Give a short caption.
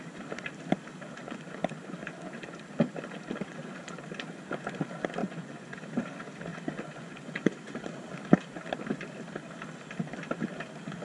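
Underwater ambience heard through an action camera's housing: a steady crackle of scattered clicks and pops.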